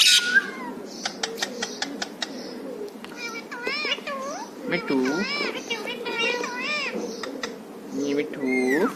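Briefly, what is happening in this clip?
Several caged rose-ringed parakeets (Indian ringnecks) calling: a busy run of short chirps and squawks that bend up and down in pitch, mixed with bits of speech-like mimicked talk.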